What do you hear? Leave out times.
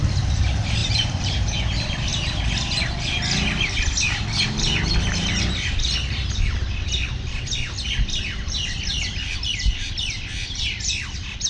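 Common mynas giving a dense, continuous chatter of harsh squawks and chirps: the aggressive calling of a myna fight.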